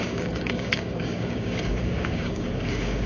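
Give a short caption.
Small makeup items such as lipstick tubes being handled and tucked into a fabric bag pocket: light rustling and small clicks.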